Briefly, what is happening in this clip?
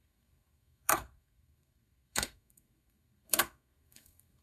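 Thick clear slime being pressed and stretched by hand.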